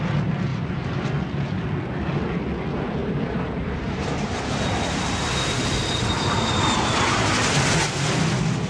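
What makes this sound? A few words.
aircraft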